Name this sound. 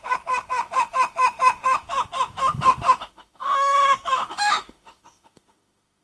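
chicken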